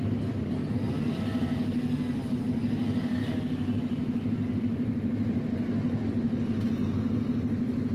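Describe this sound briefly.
A large truck engine idling steadily.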